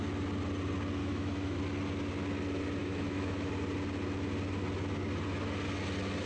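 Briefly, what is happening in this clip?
Jump plane's engines droning steadily inside the cabin.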